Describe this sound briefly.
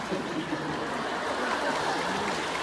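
Arena audience applauding steadily, with scattered voices in the crowd.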